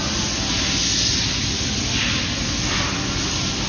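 Compressed air hissing in short bursts, about a second in and again around two and three seconds in, over a steady low rumble of shop noise.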